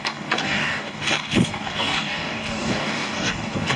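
Water sloshing and splashing in a plastic bucket as a blackfish (tautog) is handled in it, with a few sharp knocks against the bucket, bunched near one and a half seconds in and near the end. Wind on the microphone runs under it.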